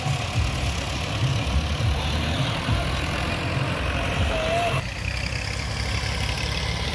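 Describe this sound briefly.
Diesel farm tractor engines running steadily under load as they drag levelling blades through loose soil, a continuous low rumble.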